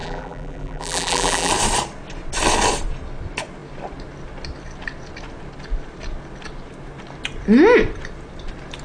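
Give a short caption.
Instant udon noodles slurped up with chopsticks, about eight hissing slurps in the first two-thirds. Softer mouth sounds follow.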